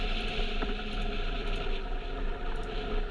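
Steady wind noise on a motorcycle-mounted camera while riding a Yamaha FZ-07 along an open road, with the bike's parallel-twin engine running at an even throttle underneath.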